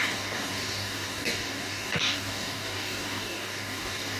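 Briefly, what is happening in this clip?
A slab of meat frying quietly in a small pan, with faint crackling spits.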